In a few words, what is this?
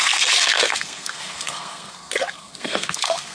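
bucket water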